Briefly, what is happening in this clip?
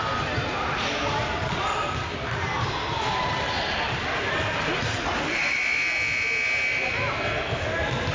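Youth basketball game in a gymnasium: a basketball bouncing on the hardwood court amid voices of players and spectators, echoing in the large hall.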